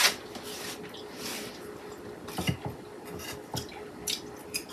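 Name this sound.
cutlery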